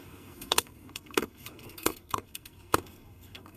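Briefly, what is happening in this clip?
Power wheelchair rolling up a van's fold-out ramp: scattered sharp clicks and knocks.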